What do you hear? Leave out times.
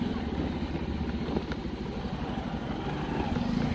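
Motorcycle engine running while riding, with a few sharp clicks scattered through.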